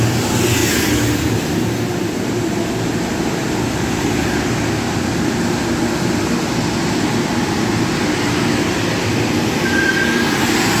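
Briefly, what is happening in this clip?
A Metro-North M3 electric multiple-unit train pulling into the station and rolling past alongside the platform, with a steady rumble and hiss from wheels on rail.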